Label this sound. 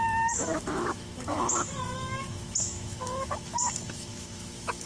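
chicken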